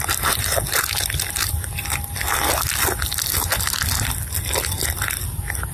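Monkeys crunching and chewing small pieces of food: a run of quick, crisp, irregular crackles and clicks.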